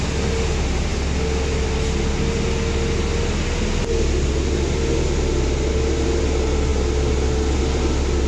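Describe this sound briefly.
Diesel engine of a Dynapac road roller running steadily with a constant high whine over a deep rumble, growing slightly louder as the machine comes up close.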